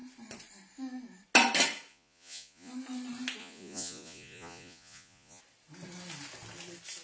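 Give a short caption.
Metal pots and pans clattering and knocking as they are pulled out of a low kitchen cupboard and set down on a tile floor, with several sharp clangs spread throughout.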